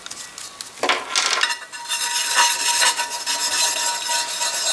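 Oiled sharpening stone rubbed back and forth across the aluminium gasket face of a Puch Maxi E50 crankcase half, to dress the joint face flat. The scraping starts about a second in and becomes continuous.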